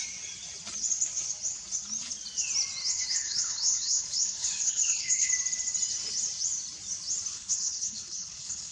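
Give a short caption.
Birds calling outdoors.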